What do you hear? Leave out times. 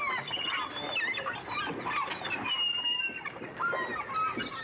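A flock of gulls calling, with many short squealing calls overlapping into a continuous chorus.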